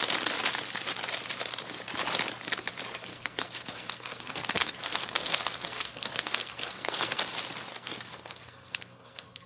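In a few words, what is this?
packaging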